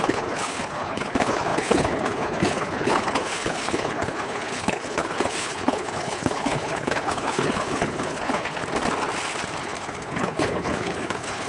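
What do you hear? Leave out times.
Fireworks going off in a dense, unbroken barrage of bangs and crackle: rockets bursting overhead and fireworks set off on the ground, many at once.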